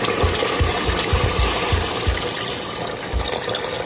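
Water running into a pot of frying pork leg and masala: a steady watery hiss with a few soft low knocks.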